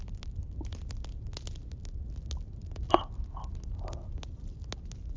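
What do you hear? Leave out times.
Crackling campfire: a steady scatter of sharp pops and snaps over a low rumble.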